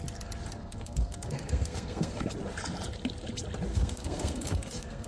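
A trolling reel being cranked in with a fast run of fine ticks, over the steady low running of the boat's outboard motor at trolling speed. A few dull low thumps come through as well.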